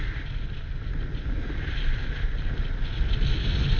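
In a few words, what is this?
snowboard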